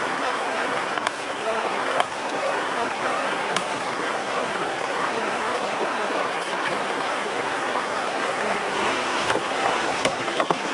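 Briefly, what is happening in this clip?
Stream water rushing steadily, with now and then a light click or knock.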